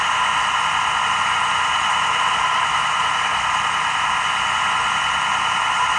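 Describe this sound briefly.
Steady hiss with faint whining tones through it, even in level throughout and without distinct knocks or voices.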